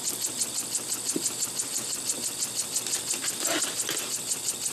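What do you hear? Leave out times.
Small model oscillating steam engine running on compressed air, exhausting in a quick, even rhythm of puffs.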